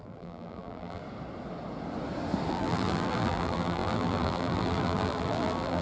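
Trenitalia high-speed train passing at speed: a rushing noise that builds over about three seconds and then holds loud and steady.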